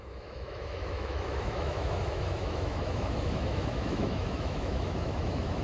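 A Tokaido Shinkansen high-speed train passing at close range: a loud rushing roar with a deep rumble that builds over about the first second and then holds steady as the cars go by.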